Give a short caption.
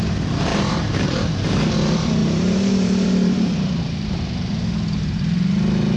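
An ATV engine, heard from the seat, revving up and down as the throttle opens and closes on a rough dirt trail, with wind rushing over the microphone.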